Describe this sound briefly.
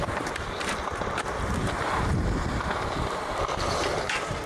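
Skateboard wheels rolling over concrete in a steady rumble, broken several times by sharp clacks of the board's tail popping and the board landing during flatground tricks.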